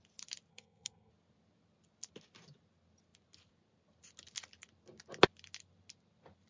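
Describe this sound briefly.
Light clicks, taps and crinkling of tiny plastic toy pieces being handled, as a miniature noodle packet is crinkled and snipped open with small scissors.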